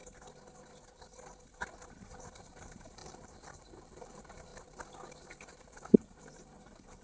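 Caged poksay mandarin moving about its cage: light scattered taps and pattering, with one sharp knock about six seconds in, over a faint steady hum.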